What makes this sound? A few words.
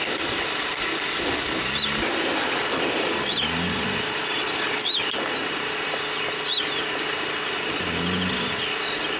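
animal call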